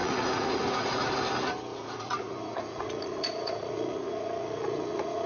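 Circular cold saw cutting through 3/8 by 1-1/2 inch flat bar. The loud grinding of the cut stops about two seconds in, leaving the saw motor humming steadily, with a few light metallic clicks and clinks as the cut piece is handled.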